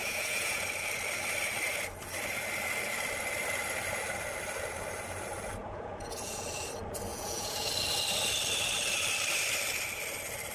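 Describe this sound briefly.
Turning tool shaving a wooden blank as it spins on a lathe.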